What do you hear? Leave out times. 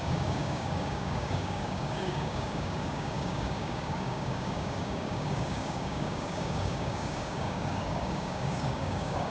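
TTC subway train running between stations, heard from inside the car.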